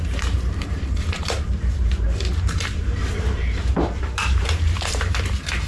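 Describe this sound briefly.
Plastic packet crinkling and scattered sharp clicks at irregular intervals as ingredients are handled over the mixing basin, over a steady low hum.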